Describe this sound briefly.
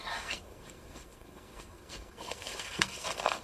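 Gear being packed by hand: clicks, taps and rustles as small hard items are handled and set on a steel camp table and into a fabric pouch.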